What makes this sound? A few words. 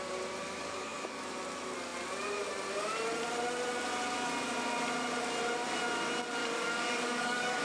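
machinery engine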